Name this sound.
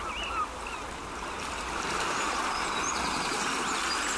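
water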